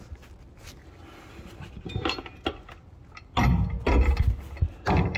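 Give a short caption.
Steel airbag-kit brackets and hardware clinking, knocking and scraping as they are worked into place against a pickup's rear suspension.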